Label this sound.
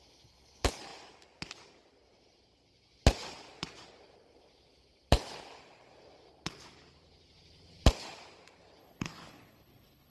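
fireworks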